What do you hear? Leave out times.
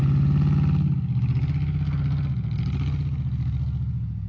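Straight-piped Chevy Silverado Z71 engine revved hard under wheelspin in snow.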